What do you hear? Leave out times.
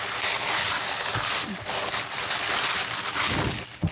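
Clear plastic wrapping crinkling and rustling as a wrapped bundle of card-making supplies is handled and lifted out of a cardboard box.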